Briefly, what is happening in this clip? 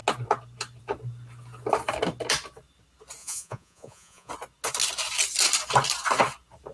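Sheets of paper and a piece of craft foil being handled and laid down on a tabletop: scattered light taps and rustles.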